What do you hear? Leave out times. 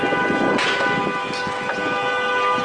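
A steady, unchanging alarm-like tone with several pitches sounds throughout, over bursts of noisy crackling from the vehicle fire.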